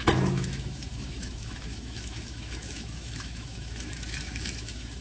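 One knock just after the start, then the steady low rushing of a gas grill with faint, scattered crackles of chicken thighs and legs sizzling as marinade is brushed on.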